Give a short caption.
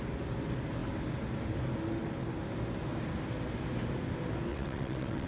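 Steady marine engine drone, a low hum of several tones over a broad rushing noise.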